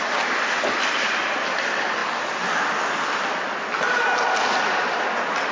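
Ice hockey rink ambience during play: a steady wash of skates scraping the ice with players' voices echoing in the arena, broken by a few sharp clacks of sticks and puck.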